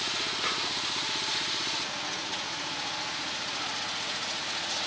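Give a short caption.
Small gas engine of a walk-behind power trowel running steadily as its spinning blades finish a freshly poured concrete slab. Its tone changes abruptly several times.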